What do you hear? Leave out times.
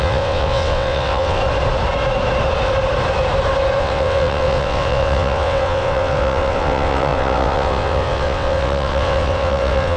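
A long train of empty open coal wagons rolling past.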